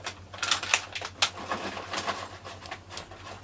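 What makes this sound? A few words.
handling noise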